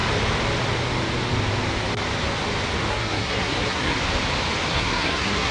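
Waterfall rushing: a loud, steady rush of falling water.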